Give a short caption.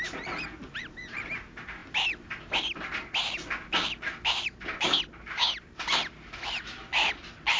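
Newly hatched gosling peeping.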